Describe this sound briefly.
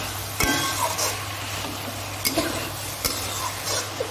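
Boiled peas and potato cubes sizzling in hot oil and fried spice paste in a metal karahi, while a spatula scrapes and clicks against the pan as they are stirred in to coat them in the masala. The clicks come thick and fast.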